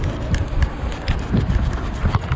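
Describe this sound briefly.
Footsteps of a player running on artificial turf, picked up close by a body-worn camera.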